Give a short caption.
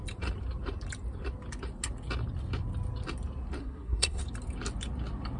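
A person chewing a mouthful of food.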